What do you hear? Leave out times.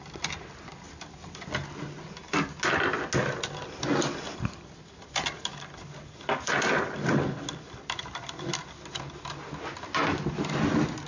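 Green willow rods with the bark on being woven by hand around upright willow stakes, rubbing and tapping against each other: irregular rustling and clicking.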